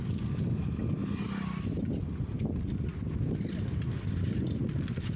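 Wind rushing over the microphone of a bicycle riding at speed on a paved road, a loud steady low rumble with light rattling ticks.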